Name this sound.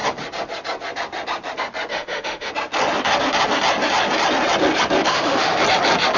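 cutting tool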